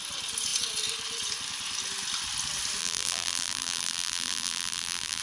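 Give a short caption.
Gram-flour-coated chickpea clumps (masala kadala) deep-frying in hot oil: a dense, steady sizzle with fine crackling.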